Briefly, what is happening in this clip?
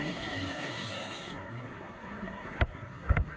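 Scuba breathing heard through an underwater camera housing.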